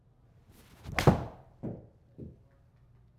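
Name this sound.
golf shot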